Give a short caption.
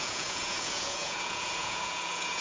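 An electric power tool working wood.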